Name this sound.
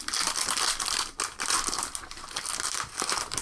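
foil wrapper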